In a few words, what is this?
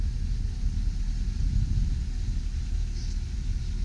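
truck engine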